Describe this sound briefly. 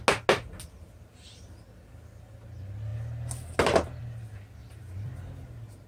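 A quick run of about ten sharp clicks.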